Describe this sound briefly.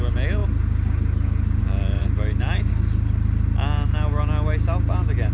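A narrowboat's diesel engine runs steadily under way, an even, deep drone with no change in revs. A man's voice comes in snatches over it.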